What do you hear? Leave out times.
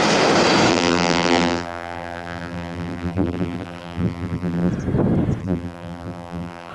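Dassault Falcon 50's turbofan engines at takeoff power during a touch-and-go climb-out.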